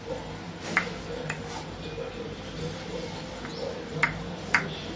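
Wooden rolling pin rolling out a stuffed paratha on a wooden board: faint rolling with a few sharp clicks, over a low steady hum.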